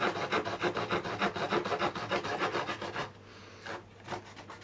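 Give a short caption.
Small wood-saw blade of a pocket multi-tool cutting by hand through rough pallet wood in fast, short back-and-forth strokes, with the cut nearly through.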